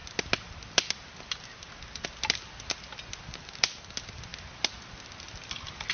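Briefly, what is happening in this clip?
Campfire of dry wood crackling, with sharp irregular pops over a low steady rumble.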